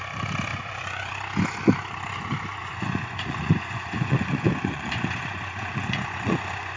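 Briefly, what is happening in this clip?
Tractor engine running steadily while ploughing.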